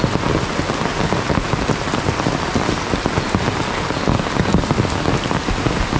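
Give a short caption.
Heavy monsoon rain falling steadily: a dense, even patter with many close individual drop hits.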